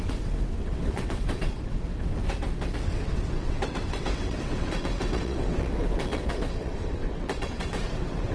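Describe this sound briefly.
Freight train cars, mostly tank cars and covered hoppers, rolling past at steady speed: a continuous rumble with frequent clicks and knocks of the wheels over the rail joints.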